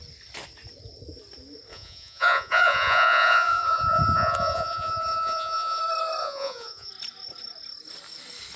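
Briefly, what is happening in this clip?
A rooster crowing.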